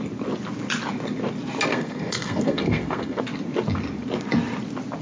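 Close-up mouth sounds of chewing Flamin' Hot Cheeto-crusted fried food, with a handful of sharp crunches and wet clicks scattered through.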